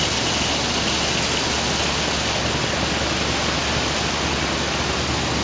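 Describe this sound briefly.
Plasser & Theurer RMW 1500 ballast cleaning train at work: crushed-stone ballast pours off its conveyor belts into hopper wagons, making a steady, dense rushing of stone over the running machinery.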